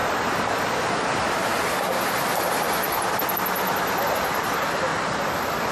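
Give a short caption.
Outdoor city background.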